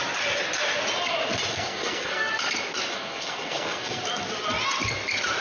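A badminton rally: a feathered shuttlecock struck back and forth by rackets in a string of sharp, irregular hits, with the squeak of players' shoes on the court mat, over the murmur of a hall crowd.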